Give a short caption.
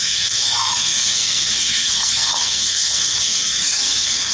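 Forest ambience: a steady high-pitched insect drone.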